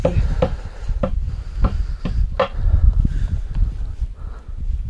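Footsteps crunching in snow, about two steps a second, over a low rumble on the microphone.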